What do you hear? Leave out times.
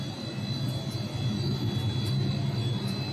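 Rubber extrusion and microwave vulcanization line running: a steady machinery hum with a constant high whine.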